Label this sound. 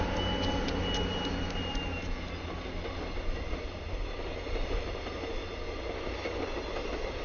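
train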